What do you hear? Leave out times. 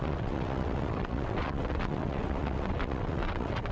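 Steady rush of wind and road noise from a car travelling at expressway speed, with a few faint clicks scattered through.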